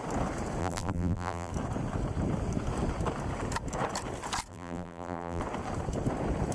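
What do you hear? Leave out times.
Wind buffeting the microphone and mountain bike tyres rumbling over a rough dirt trail at speed, with frequent knocks and rattles from the bike over bumps.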